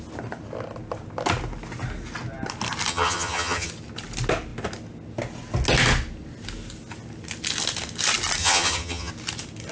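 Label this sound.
foil wrapper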